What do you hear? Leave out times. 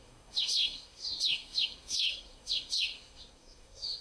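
Small birds chirping.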